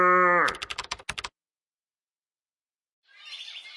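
The held last note of a rooster's crow, breaking off under a second in, followed by a quick run of sharp clicks like computer keys being tapped. Then silence, with faint bird chirps starting near the end.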